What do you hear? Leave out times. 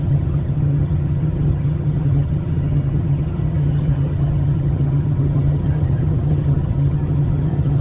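Steady low cabin rumble of a Boeing 747-400 on final approach, heard at a window seat beside the wing: engine and airflow noise.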